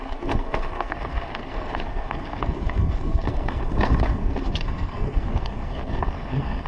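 Raleigh Ascent mountain bike rolling over a rutted dirt road: a steady tyre rumble with scattered knocks and rattles from the bumps, the sharpest about four seconds in, and wind on the microphone.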